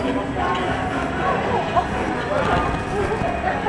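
Several people talking at once, their indistinct voices overlapping in a steady chatter, with one short sharp knock about two seconds in.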